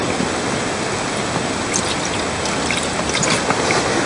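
Gasoline poured from a plastic bottle, trickling steadily and softly down the carburetor of a Ford 300 inline-six. The engine is being primed by hand for a cold start, to make up for its weak accelerator pump.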